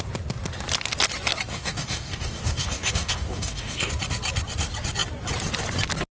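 Grated cheese being shaken from a plastic shaker over a pan of cream pasta: a dense run of rattling, scratchy ticks. A low wind rumble on the microphone sits underneath, and the sound cuts out briefly near the end.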